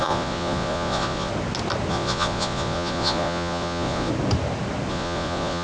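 Light metal and plastic clicks and ticks from a precision screwdriver working the small screws at an HP G62 laptop's screen hinge: one sharper click just after the start, a quick scatter of small ticks over the next few seconds, and one more a little later, over a steady background hiss.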